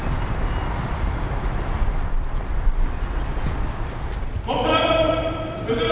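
Footsteps of a group of soldiers walking on a paved path, many small overlapping steps over an outdoor rumble. About four and a half seconds in, a long held call from voices starts and carries on.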